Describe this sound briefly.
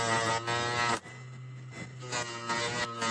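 Electric motor driving a wire wheel, with a steady hum.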